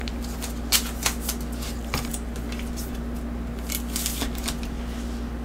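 Football trading cards being handled in nitrile-gloved hands: scattered light clicks and rustles of the cards, with a sharper click near the end.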